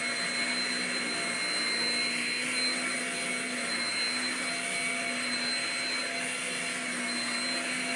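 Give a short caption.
Shark Rocket stick vacuum with a self-cleaning brushroll running steadily on carpet: a high motor whine over the rush of suction.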